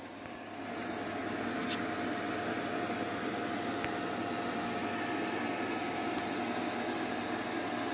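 Cooling fans of a home-built charging station's 1500-watt power supply and iCharger 406 Duo running steadily: an even whirring hum with a faint steady whine in it.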